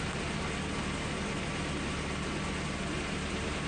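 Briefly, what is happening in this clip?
Small motorboat's engine running steadily under way, with wind and the rush of water from the wake.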